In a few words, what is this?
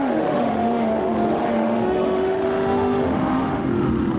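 race car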